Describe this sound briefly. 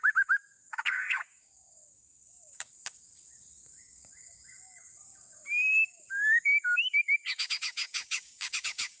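White-rumped shama singing loud, varied phrases.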